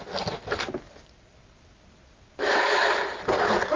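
Close-miked eating sounds: a run of short crackly chewing noises, a pause, then a longer airy slurp and a brief rising hum near the end.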